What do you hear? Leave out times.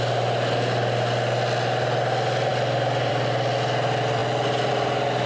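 Allis-Chalmers 4W-305 tractor's turbocharged six-cylinder diesel running steadily under load while pulling a field cultivator.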